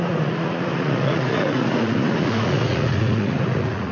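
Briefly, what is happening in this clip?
Motor vehicle passing on the street.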